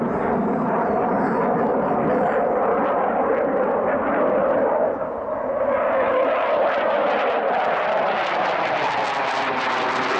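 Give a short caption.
Twin turbofan engines of a MiG-35 fighter jet flying a display pass: a loud, continuous rush of jet noise with a wavering, sweeping quality.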